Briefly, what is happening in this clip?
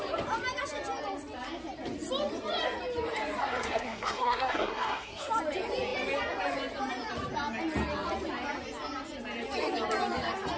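A roomful of children chattering, many voices talking over one another at once in a steady babble.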